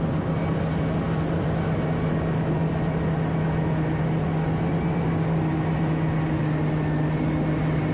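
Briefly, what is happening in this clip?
Claas Jaguar self-propelled forage harvester running steadily at working speed while chopping corn silage: a loud, constant engine hum at one steady pitch over the rush of the cutterhead and crop flow.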